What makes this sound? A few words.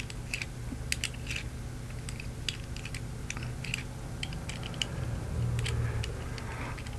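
microphone handling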